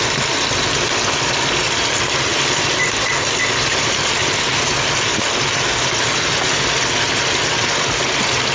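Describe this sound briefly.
Pieces of salmon sautéing in a hot stainless steel pan, a steady sizzle.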